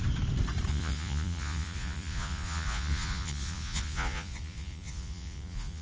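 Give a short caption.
BMX bike riding on stone paving: a steady low rumble of tyres rolling, light metal rattles from the bike, and scattered clicks.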